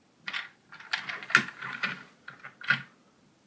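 Hard plastic toy parts clicking and clattering as an Imaginext fireman figure is handled and fitted into a toy fire truck: a string of light, irregular clicks over about three seconds.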